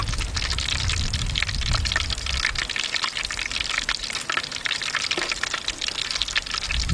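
Battered shrimp fritters deep-frying in hot oil in an aluminium pan: a steady sizzle with dense crackling. Beneath it runs a low rumble, heavier near the end.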